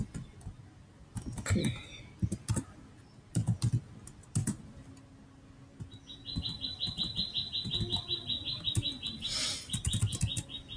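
Keystrokes on a computer keyboard, a scatter of sharp clicks as a command is typed, with another quick run near the end. From about five and a half seconds in, a bird chirps a fast, even series of short high notes, about seven a second, under the typing.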